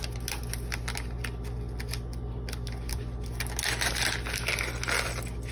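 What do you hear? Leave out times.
Small plastic packet handled and pulled open by hand, crinkling in short bursts.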